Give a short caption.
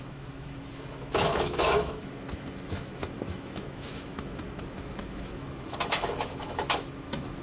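Dough being worked by hand on a floured stainless-steel worktable, with irregular knocks and thuds.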